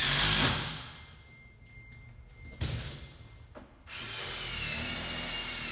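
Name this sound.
power driver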